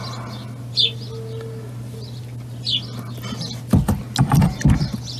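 Rock specimens handled in a shallow pool of water, giving a quick cluster of knocks and clacks from about three and a half seconds in. Two short, faint bird chirps come earlier.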